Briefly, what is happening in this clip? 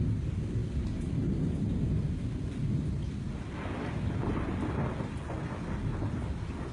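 Thunder rumbling in rolling waves.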